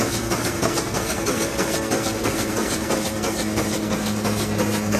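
1920 Huber steam traction engine running belted to a fan that loads it, its exhaust chuffing in a fast, even beat of several strokes a second over a steady droning hum.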